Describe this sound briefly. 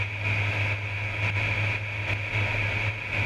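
Air Tractor 402B's turboprop engine and propeller in steady cruise, heard from inside the cockpit.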